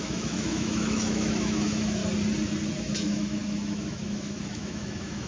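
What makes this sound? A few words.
background noise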